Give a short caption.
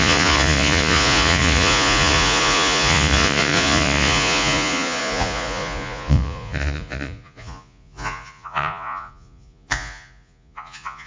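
Kenwood electric hand mixer running steadily, its beaters whirring through butter, sugar and egg in a plastic bowl.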